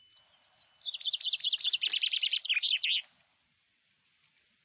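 A bird's rapid run of high, down-slurred chirps, about ten a second, growing louder for about three seconds and then stopping abruptly.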